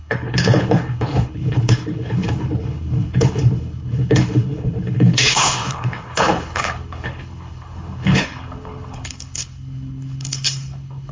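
Small metal clicks and rattles as a cabinet knob and its screw are fitted and turned by hand through a white cabinet door, with a couple of sharper knocks about five and a half and six and a half seconds in.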